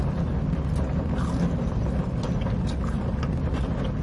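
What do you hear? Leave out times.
Close-up chewing of a crispy breaded chicken nugget dipped in ranch.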